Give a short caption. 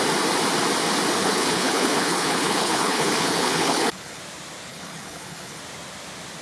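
Waterfall rushing into a pool: a steady, even wash of falling water.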